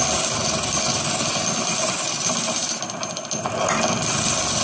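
Motorised flat abrasive disc running with a stainless steel watch case back held against it, giving a steady grinding hiss, with a short click about four seconds in.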